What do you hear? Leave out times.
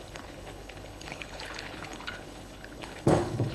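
Liquid poured from a bowl into a steel pan of green curry, a faint splashing pour.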